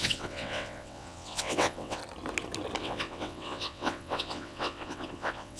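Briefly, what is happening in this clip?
Close-miked crunching and chewing of raw vegetables, bitter melon and green eggplant dipped in sambal.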